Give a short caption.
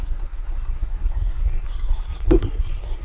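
Wind buffeting the microphone with a gusty low rumble, over faint water sounds around a kayak.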